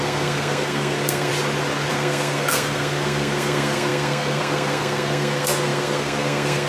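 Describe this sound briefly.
A steady machine hum, with about ten faint metal clicks scattered through it from piston rings being spread with ring-expander pliers and fitted onto a piston.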